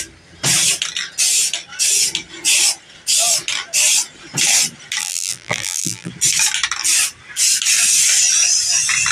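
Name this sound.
spray can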